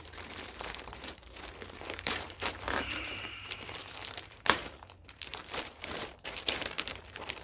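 Clear plastic poly bags crinkling as the shirts inside them are handled, irregular rustles with a sharp crackle about four and a half seconds in.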